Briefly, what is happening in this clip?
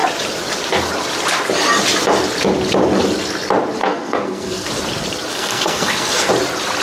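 Tap water running steadily beside a sashimi chef's cutting board. Over it, a heavy knife knocks and scrapes sharply on the plastic board as fish is cut.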